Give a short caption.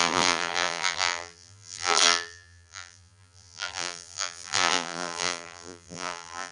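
Clatter and rattling of a folding steel-tube work stand being unfolded and set up.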